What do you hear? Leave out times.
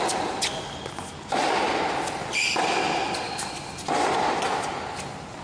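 Tennis rally.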